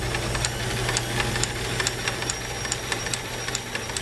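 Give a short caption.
Kenmore 158.141 zigzag sewing machine running under its electric motor, stitching a pattern that feeds forward and in reverse.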